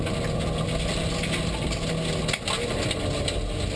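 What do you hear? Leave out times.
A VW Golf rally car's engine, heard from inside the cabin, run hard on a gravel stage. It holds a high, steady pitch that steps between gears, with a constant rush of gravel and road noise.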